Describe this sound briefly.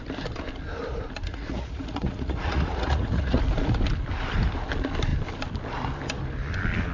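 Mountain bike ridden over a dirt forest trail: knobby tyres rumbling over roots and loose ground, with many small knocks and rattles from the bike, and wind on the microphone.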